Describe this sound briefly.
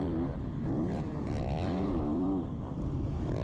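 Motocross bike engine racing at high revs, heard from a helmet-mounted camera, its note rising and falling over and over as the rider accelerates, shifts and backs off through the track's corners and jumps.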